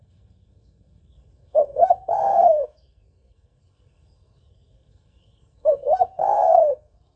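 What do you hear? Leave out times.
Female spotted dove cooing to call a male.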